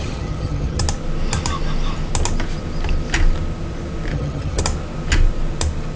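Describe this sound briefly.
Computer mouse buttons and keyboard keys clicking while layers are shift-clicked and selected: about a dozen short sharp clicks at uneven intervals, several in quick pairs, over a faint steady hum.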